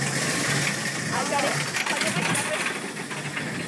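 Gerstlauer bobsled roller coaster train running fast along its steel track: a dense rushing of wind and wheel rumble, with a few sharp clatters. Wind buffets the microphone.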